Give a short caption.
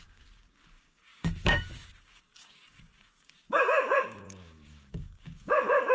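Large knife chopping herbs on a wooden block in rapid, steady knocks.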